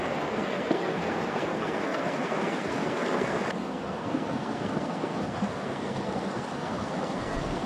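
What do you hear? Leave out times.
Steady rush of river water flowing.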